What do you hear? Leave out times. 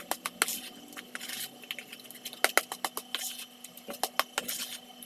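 A metal spoon stirring a wet, doughy carp bait mix in a plastic bowl. The spoon clicks irregularly against the bowl.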